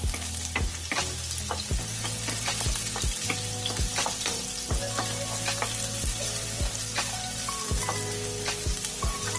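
Onion and garlic sizzling in hot oil in a pan while being stirred, the utensil tapping and scraping the pan in irregular sharp clicks about once a second, over a steady low hum.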